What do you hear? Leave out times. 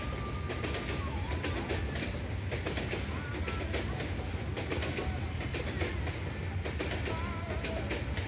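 Loaded oil tank wagons of a freight train rolling slowly past on the rails: a steady heavy rumble, with wheels clicking over rail joints. A wavering high squeal comes and goes.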